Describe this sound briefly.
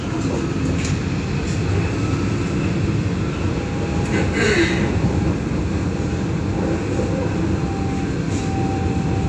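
Interior of an Alstom Citadis X05 light rail tram running along its track: a steady low rumble of wheels on rail.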